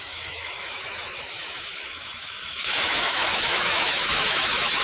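A steady hiss that suddenly becomes much louder about three seconds in and stays loud.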